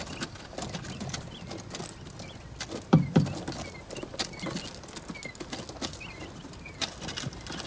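Quail chicks pecking at a plastic feeder and scratching in wood shavings: quick irregular ticks and rustles, with a few faint short cheeps. Two dull knocks about three seconds in are the loudest sounds.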